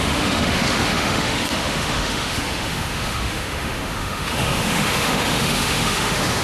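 Surf washing on a sandy beach, with wind rumbling on the microphone; the surf grows louder a little after halfway.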